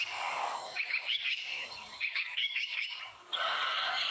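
Birds chirping, with quick rising and falling chirps repeated from about one to three seconds in. About three and a half seconds in, a louder, steady sound made of many held tones cuts in abruptly.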